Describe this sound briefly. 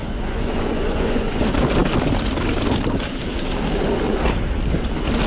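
Wind rushing over the camera microphone and mountain bike tyres rolling fast on a dirt trail.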